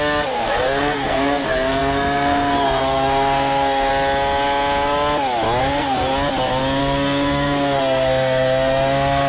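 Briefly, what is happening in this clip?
Stihl 070 two-stroke chainsaw ripping lengthwise through a kubi log in a freehand milling cut.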